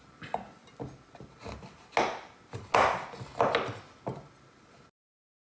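Knife chopping a bar of milk chocolate finely on a cutting board: irregular chops, a few sharper ones in the middle. The sound cuts off to dead silence near the end.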